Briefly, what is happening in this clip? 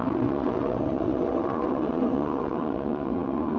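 A fixed-wing aircraft's engines running at take-off power as it departs.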